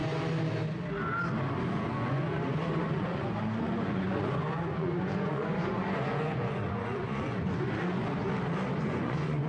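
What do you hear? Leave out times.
Several banger racing cars' engines revving hard at the same time, their overlapping pitches rising and falling as they push against each other in the mud.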